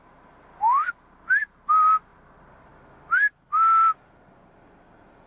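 A person whistling five short notes from about half a second in: quick upward slides alternating with brief level notes, the first slide the longest and the last level note the longest held.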